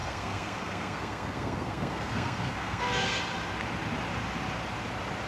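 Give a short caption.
Multi-section M62-family diesel locomotive, with two-stroke V12 diesels, running as it moves slowly past, a steady engine rumble.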